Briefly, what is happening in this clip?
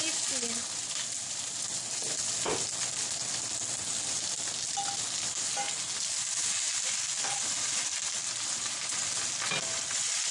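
Napa cabbage sizzling steadily as it stir-fries in hot oil in a cast-iron skillet.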